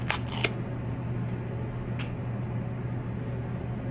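Soft handling clicks and rustles from a fabric adhesive bandage being pressed and wrapped onto a finger: several in the first second and one more near the middle, over a steady low hum.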